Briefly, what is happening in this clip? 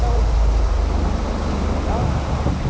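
Outboard motor of a small open skiff running at speed, a steady loud drone, with water from the wake rushing along the hull.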